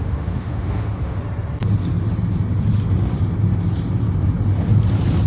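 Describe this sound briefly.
Steady low rumble of a car in motion, heard from inside the cabin: engine and tyre road noise.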